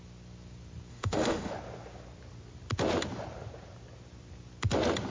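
Semi-automatic hunting rifle fired three single shots, one round per trigger pull, about two seconds apart, each shot trailing off in a short echo.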